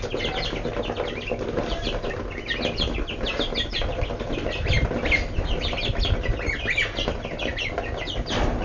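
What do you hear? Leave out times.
A brood of goslings peeping steadily, many short high calls overlapping, with scattered sharp clicks as they peck at the feed.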